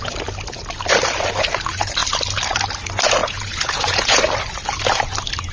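Muddy water trickling and dripping off toy trucks as they are lifted out of a mud puddle and handled, with a few brief splashes or knocks.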